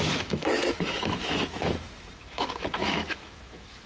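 Handling noise from the camera being moved and set in place: a run of knocks and rustles in the first two seconds, a few more about three seconds in, then quieter.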